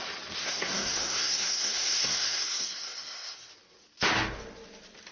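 A firecracker's lit fuse hissing steadily for about three and a half seconds and fading, then the firecracker going off with a single sharp bang just over four seconds in.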